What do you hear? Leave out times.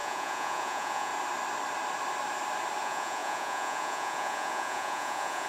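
Electric heat gun running steadily at its 600-degree setting, blowing hot air onto polyethylene plastic to melt it: an even rush of air with a steady whine from its fan motor.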